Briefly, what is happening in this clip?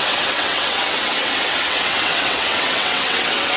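Gas-fed flame spray gun running with a steady loud rushing hiss while spraying titanium powder as a top coat over a zirconia thermal-barrier coating.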